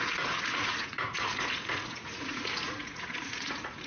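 A spatula stirring thick macaroni and cheese with ground beef in a stainless steel pot: wet, sticky mixing with a string of short scrapes and taps against the pot.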